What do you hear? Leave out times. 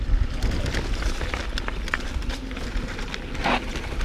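Mountain bike riding fast down a rough dirt singletrack: wind rumbling on the action camera's microphone, with tyres crunching and the bike rattling and knocking over rocks and roots.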